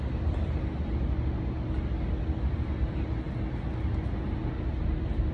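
Steady low rumble of city traffic, with a faint constant hum underneath.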